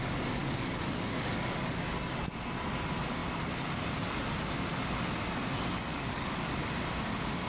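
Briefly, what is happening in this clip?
Steady noise of a Long Island Rail Road electric train standing at an underground platform: a constant hum and rush from its running equipment, with a faint steady whine over it.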